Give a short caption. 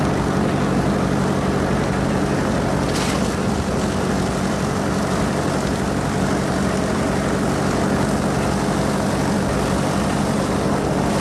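Plastic-film agglomerator running, its rotor blades churning shredded carry-bag film in the drum over a steady motor hum.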